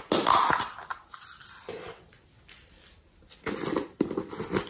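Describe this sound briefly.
Small plastic toy cases being handled, snapped and tapped as glitter and sequins are shaken out of them into a dish of white glue: a series of separate short rustling, clattering bursts, with a few sharp plastic clicks.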